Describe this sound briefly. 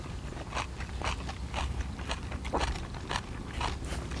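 Close-miked eating: two people biting into and chewing soft dumplings, with many small sharp clicks of chopsticks against each other and the dishes.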